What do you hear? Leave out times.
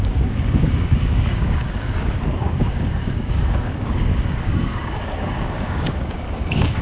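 Wind buffeting the microphone over the rolling of mountain-bike tyres on a dirt trail.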